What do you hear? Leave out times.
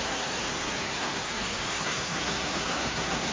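Water of a small waterfall and stream running over rocks into a rock pool.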